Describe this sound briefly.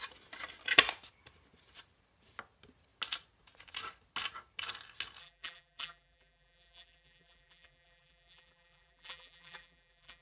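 Irregular clicks, knocks and scraping as a 3D-printed plastic tripod shoe and a wooden board are handled and fitted together on a tabletop, with quiet gaps between.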